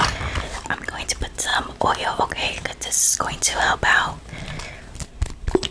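A woman whispering softly close to the microphone, with hissing sibilants and a few small clicks scattered through; it fades toward the end.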